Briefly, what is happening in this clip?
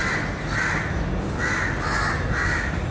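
A crow cawing repeatedly.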